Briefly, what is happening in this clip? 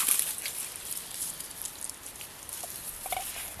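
A dog splashing in shallow pond water.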